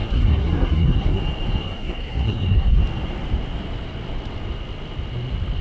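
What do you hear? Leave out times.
Wind buffeting the camera microphone on a moving bicycle.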